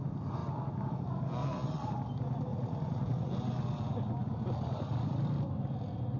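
Motorcycle engines running steadily in a dense crowd, under a low continuous rumble, with many voices calling and chattering over it.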